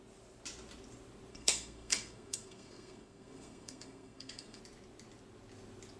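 Chrome metal parts of a Pearl S930 snare stand being handled and fitted together, clicking and clanking. There is a click about half a second in, then two sharp clicks half a second apart about one and a half seconds in, and scattered lighter ticks after.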